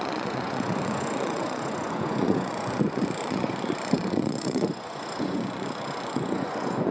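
Twin-engine jet airliner passing low overhead and drawing away: a steady jet engine rush with uneven low rumbling through the middle.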